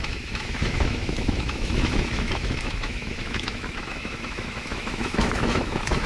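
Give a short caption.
Electric mountain bike rolling down a loose, rocky trail: tyres crunching over stones with a constant clatter of small knocks and rattles from the bike, and one sharper knock late on, over a low rumble of wind on the microphone.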